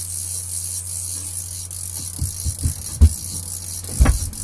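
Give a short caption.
Fishing reel being cranked steadily, its gears giving a fast ratcheting whir of fine ticks as a hooked whitefish is reeled up through the ice hole, over a steady low hum.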